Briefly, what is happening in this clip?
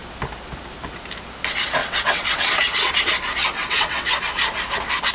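Sponge ink dauber scrubbed along the edges of a manila file folder, making a rapid run of dry, raspy strokes on the paper.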